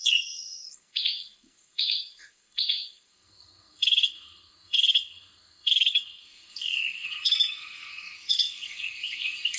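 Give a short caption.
Recorded Carolina wren.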